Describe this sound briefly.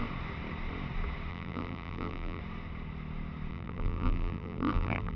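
Dirt bike engine revving up and down as the bike rides a rough trail, its pitch rising and falling with the throttle, with frequent short knocks and rattles from the bumps.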